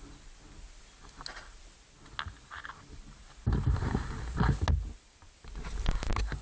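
Wind buffeting the microphone on a moving motorbike: two loud bursts of low rumble with sharp crackles, about three and a half and five and a half seconds in, over faint road noise.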